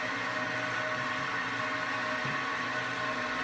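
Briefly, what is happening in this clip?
Meat band saw running steadily with a hum of several level tones, its blade cutting through a large grouper.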